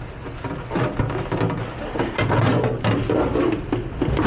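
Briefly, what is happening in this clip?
Dishes and kitchen ware clattering and knocking irregularly over a steady low machine hum, as in a commercial dish room.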